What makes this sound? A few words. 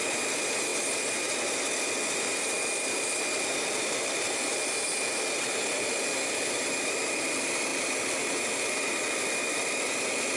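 vacuum motor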